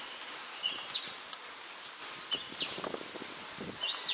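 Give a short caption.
A bird calling over and over.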